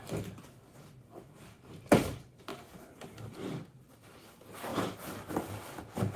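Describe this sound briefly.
Cardboard box being handled and pulled across a table: flaps rubbing and scraping.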